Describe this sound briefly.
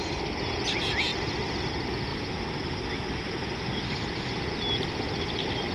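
Outdoor river ambience: a steady high-pitched pulsing chorus of calling animals over a low steady rush.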